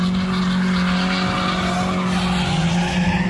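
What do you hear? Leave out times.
Drift car engine revving up and down hard as the car slides sideways, with its tyres squealing and skidding.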